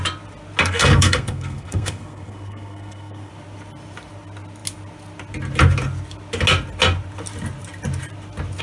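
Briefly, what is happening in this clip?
Scattered clinks, knocks and scrapes as an LCD monitor's circuit boards and cable are handled and set down on its sheet-metal chassis, about a dozen sharp knocks in all, some in quick pairs. A faint steady low hum runs underneath.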